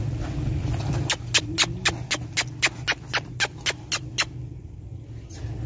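A rapid series of about a dozen sharp, evenly spaced clicking chirps, about four a second, lasting about three seconds, over a low rumble.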